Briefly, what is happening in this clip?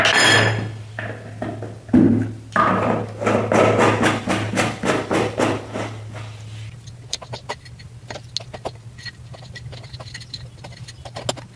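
Handling of a plastic reagent bottle and its screw cap.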